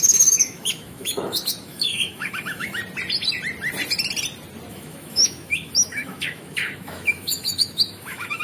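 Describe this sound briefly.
Orange-bellied leafbird singing vigorously: a rapid, varied string of chirps, whistles and short trills.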